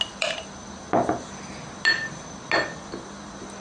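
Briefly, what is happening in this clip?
Wooden spoon knocking against a ceramic bowl and a glass jar while spooning crushed garlic into the jar.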